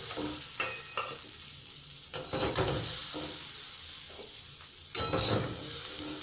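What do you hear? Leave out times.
Jackfruit seeds sizzling as they fry in a metal wok, while a metal spatula stirs them with irregular scraping strokes against the pan. The sizzle grows fainter over time.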